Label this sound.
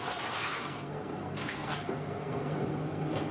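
food mixing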